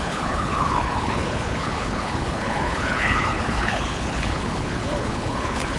recorded june 23rd, 2008.
project: "hasenbrot - a private sound diary"
Lippstadt, Germany